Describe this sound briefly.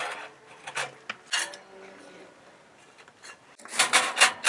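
Metal clanking, scraping and rubbing as a G-Stove camping wood stove and its stovepipe sections are handled and fitted together.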